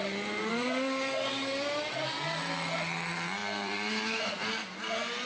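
Small gasoline engine of a radio-controlled monster truck running at speed. Its pitch dips about two seconds in, then climbs in steps as the throttle opens again.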